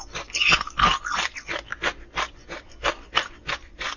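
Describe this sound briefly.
Close-miked crunching and chewing of frosted ice discs, a dense run of sharp cracks one after another.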